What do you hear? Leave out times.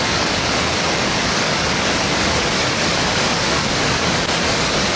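Steady rush of water from a broad waterfall, an even full-range noise.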